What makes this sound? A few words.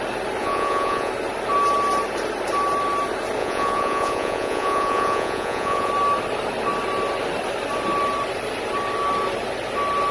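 back-up alarm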